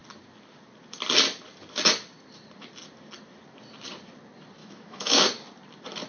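Rustling and rubbing from a black leather sneaker being handled and turned over in the hands. There are three sharp scuffs, two close together about one and a half seconds in and one about five and a half seconds in, with fainter rustles between them.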